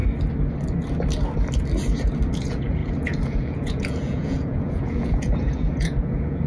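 A person chewing a mouthful of raw cornstarch, with soft, irregular crunchy clicks.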